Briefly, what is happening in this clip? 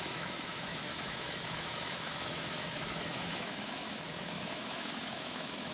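Pressure washer running steadily, its high-pressure spray hissing under a 14-inch B.E. Whirlaway rotary surface cleaner as it is pushed over concrete, with a continuous engine drone.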